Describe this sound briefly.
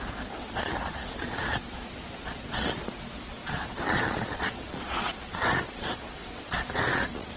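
Fountain pen nib scratching across paper, writing Hangul one short stroke at a time, with brief pauses between strokes and letters.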